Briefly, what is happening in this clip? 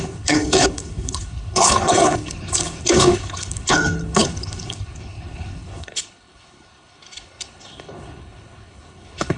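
Metal ladle and spoon clinking against a glass bowl and a large aluminium pot as chopped ingredients are scooped into the pot.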